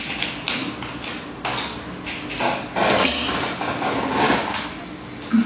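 Rustling and light knocks, with one sharp clack about three seconds in that is the loudest sound and rings briefly.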